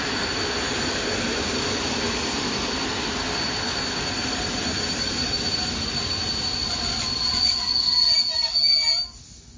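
PKP Intercity passenger coaches rolling past on the rails, with a steady high-pitched wheel squeal over the rolling noise. The squeal grows louder near the end, then the sound cuts off suddenly.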